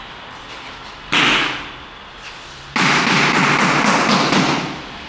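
Mallet tapping a large floor tile to bed it into the adhesive: a single knock about a second in, then a run of rapid, close-spaced taps from about two and a half seconds in.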